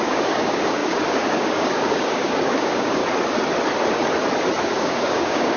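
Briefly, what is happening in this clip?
Shallow rocky stream flowing over stones: a steady rush of running water.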